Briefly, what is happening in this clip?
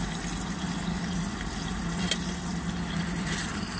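OEX Tacana gas canister stove burning steadily under a pan of meat frying and sizzling.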